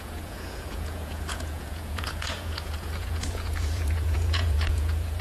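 Guinea pig crunching a cookie: irregular small crisp clicks of chewing, over a low steady hum.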